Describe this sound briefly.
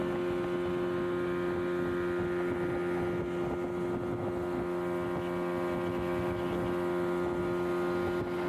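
Yamaha 15 hp outboard motor running steadily at speed on a test run, a constant even drone. Water and wind rush past the hull throughout.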